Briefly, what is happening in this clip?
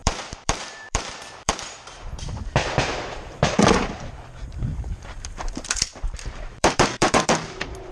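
Strings of rapid gunshots in quick pairs and bursts with short pauses between them.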